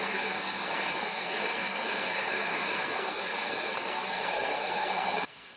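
Steady hiss with a faint hum of several steady tones, which drops abruptly about five seconds in and then fades out.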